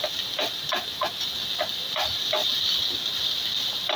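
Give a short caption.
Spatula tapping and scraping against a pan while stirring sliced onions and cumin seeds: a string of irregular light clicks.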